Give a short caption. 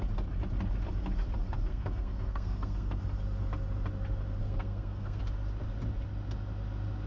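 Excavator's diesel engine running steadily, heard from inside the cab while the machine travels.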